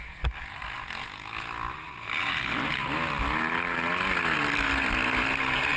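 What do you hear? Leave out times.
KTM SX350F's four-stroke single-cylinder motocross engine revving up and down over and over as the rider accelerates, shifts and backs off round the track, with wind buffeting the on-bike camera's microphone.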